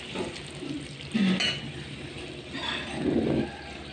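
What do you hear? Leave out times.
Steel spoon stirring a thick sprouts curry in a metal pot, scraping and clinking against the pot.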